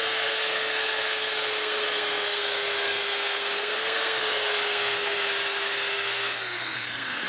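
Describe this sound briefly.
Handheld power sander with a red sanding disc running against the wooden top of a guitar body: a steady motor whine over the hiss of abrasive on wood.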